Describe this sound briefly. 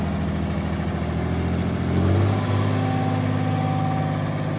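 Straight-piped Rolls-Royce engine of a tracked armoured vehicle running under load as it drives off, revved up and down again and again.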